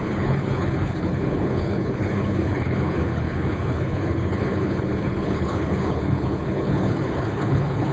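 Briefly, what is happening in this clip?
John Deere tractor's diesel engine running steadily, heard from inside the cab.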